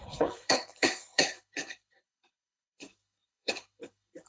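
Kitchen knife sawing through raw pork ribs on a plate: a quick run of rasping cutting strokes, about three a second for two seconds, then a few single strokes near the end.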